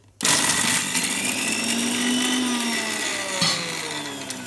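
Sujata mixer grinder's motor spinning the small stainless-steel jar to grind dried bread into breadcrumbs. It starts abruptly about half a second in and runs loud; after a click near the end its whine falls away as the motor winds down.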